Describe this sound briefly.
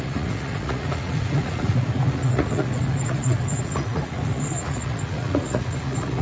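Small narrow-gauge tourist log-cart train running along its track, heard from inside its open cab: a steady low rumble of the moving car with occasional clicks.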